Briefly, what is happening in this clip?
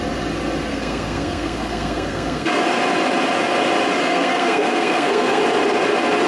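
Steady machine running, with a steady whirring tone.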